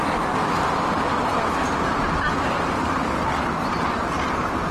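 Road traffic at a busy city junction: cars passing, a steady noise of engines and tyres that eases off slightly toward the end. A short high chirp comes about two and a half seconds in.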